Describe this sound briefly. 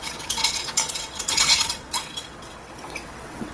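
Quick clinking and rattling inside a tall glass of green drink as it is stirred, in two bouts.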